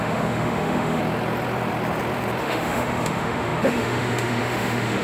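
Steady low machine hum with an even hiss, and a few faint clicks in the second half.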